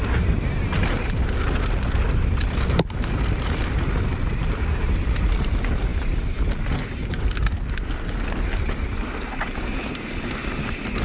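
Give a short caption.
Mountain bike riding on a dry dirt singletrack: knobby tyres rolling over dirt and the bike rattling over small bumps, with wind rushing over the camera microphone.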